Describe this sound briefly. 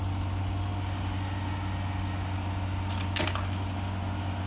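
JCB SSL190 skid steer running steadily with a low engine hum.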